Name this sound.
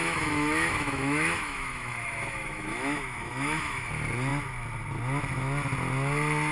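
snowmobile engine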